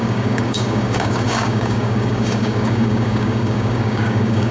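A few faint clicks and scrapes of small metal parts in the first two seconds, as the power valve actuating shaft is slid through the side of a two-stroke motorcycle cylinder. A steady low hum runs under it.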